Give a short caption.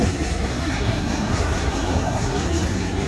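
Freight train of autorack cars rolling past at close range: a loud, steady rumble of steel wheels on the rails with clacking over the rail joints.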